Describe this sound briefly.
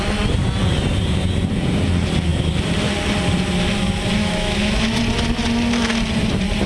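DJI Phantom quadcopter's motors and propellers buzzing steadily, heard from the camera mounted on the drone, the pitch wavering up and down as it manoeuvres.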